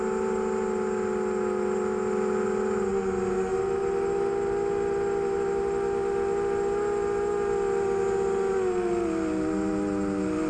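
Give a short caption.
ZMR250 quadcopter's four brushless motors and propellers whining, heard from the onboard camera as several close tones.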